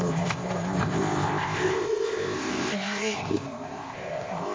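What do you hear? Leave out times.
Ferrari F430 V8 accelerating hard away.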